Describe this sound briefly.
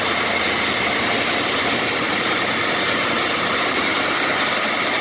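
John Deere 9470RX four-track tractor's diesel engine running steadily as the tractor drives and turns.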